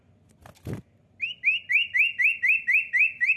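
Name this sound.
common iora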